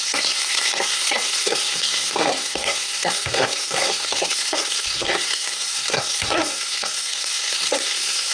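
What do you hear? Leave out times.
Pieces of boiled makchang (intestine) frying in a ridged non-stick grill pan on a portable gas burner: a steady sizzle with frequent sharp crackles.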